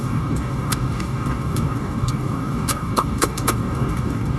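Steady low rumble of outdoor background noise with a faint thin steady tone, broken by a few short sharp clicks about three seconds in.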